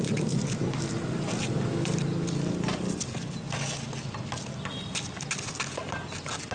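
Basketball bouncing on an asphalt court as a player dribbles: a few sharp thumps about half a second apart in the second half, over a steady low rumble.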